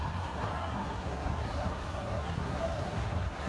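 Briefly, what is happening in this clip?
A car driving at road speed: steady road and tyre noise with wind on the microphone, heard from inside the cabin.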